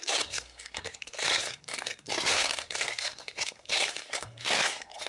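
Crumpled parchment paper crinkling in irregular bursts as it is pulled open and stretched out by hand, ready to line a baking pan.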